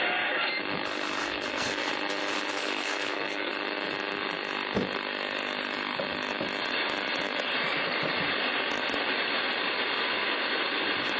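Loud, steady rushing static from a CB radio's speaker, the receiver tuned to 27.085 MHz AM, with faint steady whistling tones buried in the hiss. There is a single click about four and a half seconds in.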